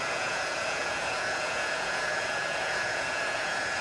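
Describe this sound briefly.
Small handheld dryer blowing steadily with a constant whine, drying freshly squeegeed chalk paste on a silk-screen stencil.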